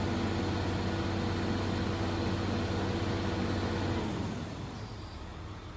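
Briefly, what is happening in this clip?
Truck crane's diesel engine running at raised revs to drive the hydraulics while the telescopic boom extends, a steady hum with several held tones.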